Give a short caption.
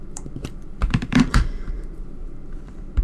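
Small sharp plastic clicks and taps as a Memento ink pad's lid comes off and a clear acrylic stamp block is inked on the pad and set down on the card.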